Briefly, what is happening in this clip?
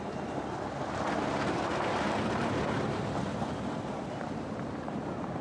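Rushing, crackling noise of a vehicle driving across a grassy field, heard from on board.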